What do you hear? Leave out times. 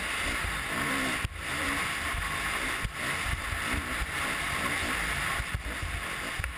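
Off-road motorcycle engine running hard across sand, its note rising and falling with the throttle, with heavy wind and riding noise over the camera and a few brief drops in level.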